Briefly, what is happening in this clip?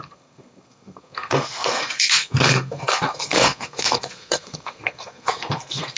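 Cardboard hobby boxes and foil card packs being handled and opened: a quick run of crackles, scrapes and taps of cardboard and wrappers.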